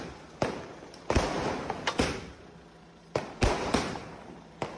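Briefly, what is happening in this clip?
120-shot aerial firework cake firing: about twenty sharp bangs as shells burst overhead, each fading off quickly.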